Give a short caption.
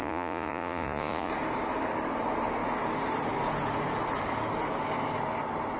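Steady, loud rushing hiss of fan-type snowmaking guns running, with a faint constant hum under it.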